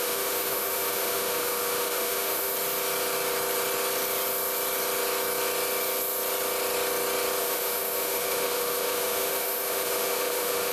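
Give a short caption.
Gravity-feed air spray gun hissing steadily as it sprays a clear finish onto a wooden tabletop, with a steady mechanical hum underneath.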